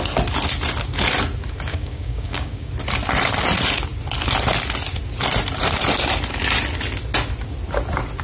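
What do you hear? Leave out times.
A plastic courier mailer bag being torn open and crumpled by hand, in irregular bursts of crinkling with some tearing.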